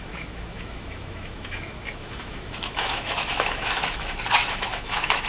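Paper fries carton crinkling and rustling as a hand digs fries out of it, starting about two and a half seconds in and getting louder.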